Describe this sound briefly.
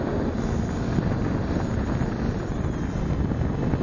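Steady rushing airflow on a camera riding the wing of an electric RC glider in flight, with a faint high whine underneath throughout.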